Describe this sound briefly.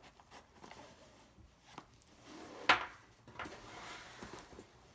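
Alienware Vindicator 2.0 laptop backpack being handled: fabric rustling and small knocks as its compartments are opened.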